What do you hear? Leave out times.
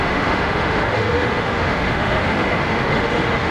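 Intercity coach bus driving slowly past at close range, its engine running steadily with faint steady whines over the noise.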